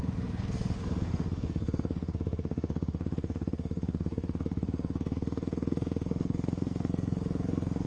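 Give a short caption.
Off-road vehicle engine running steadily while riding a dirt trail.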